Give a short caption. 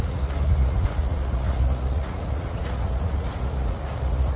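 Insects chirping.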